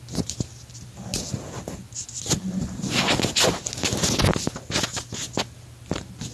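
Handling noise from the camera being moved and set up: scattered clicks, taps and rustling, busiest about halfway through.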